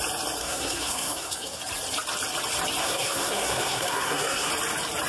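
Water pouring and splashing into a stainless steel sink as a bowl of rinsed strawberries is drained, a steady running sound that gets a little louder in the second half.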